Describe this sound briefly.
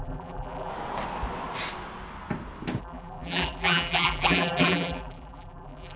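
Hand tools being handled and set down: scattered sharp knocks and clatter.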